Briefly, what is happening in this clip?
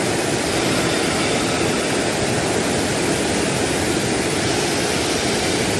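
Loud, steady rush of floodwater running down a flooded street.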